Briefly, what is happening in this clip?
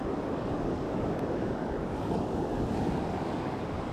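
Ocean surf breaking and washing up the beach in a steady hiss and rumble, with wind buffeting the microphone.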